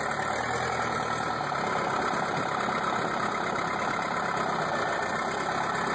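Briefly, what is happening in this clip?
Long-tail boat's engine running steadily with the boat under way.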